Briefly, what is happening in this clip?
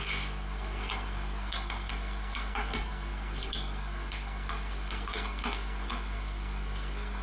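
Scattered soft clicks and taps at irregular intervals from hands touching each other and brushing clothing while signing, over a steady low hum.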